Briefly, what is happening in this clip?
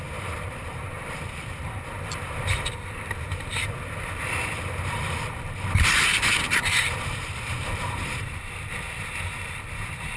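Wind rushing over the camera microphone and bicycle tyres rolling on loose dirt while riding a jump track.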